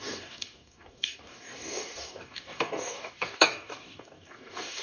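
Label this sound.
cutlery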